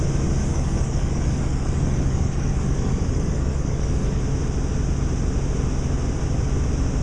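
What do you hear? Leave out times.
Helicopter flying, heard from inside the cabin: a loud, steady low drone of engine and rotor.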